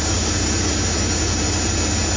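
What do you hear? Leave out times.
Hoover Nextra top-loading washing machine on a spin-only cycle, its drum spinning steadily at one constant speed with a low, even hum.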